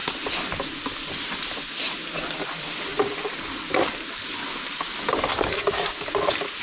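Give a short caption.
Rappelling gear being handled: metal hardware of a rappel rack and carabiners clicking and knocking against each other and the rope, with gloved hands rustling on the rope.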